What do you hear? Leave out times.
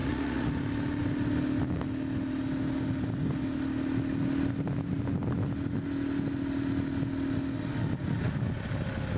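BMW GS motorcycle engine running steadily under way on a narrow road, mixed with wind rush.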